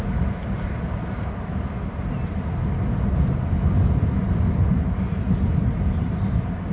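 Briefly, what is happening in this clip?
Wind buffeting an outdoor microphone.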